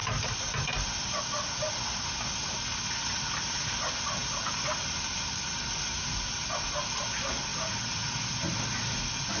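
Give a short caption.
Mung bean sprouts cooking without oil in a covered pan: a steady hiss of steam with faint sizzling.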